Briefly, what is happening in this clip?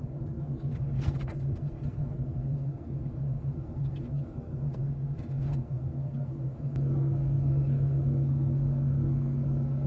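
A steady low machine hum with a couple of fainter overtones.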